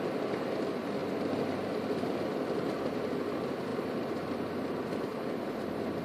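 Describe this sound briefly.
Steady road and engine noise heard from inside a moving car cruising at an even pace, with no changes in pitch or level.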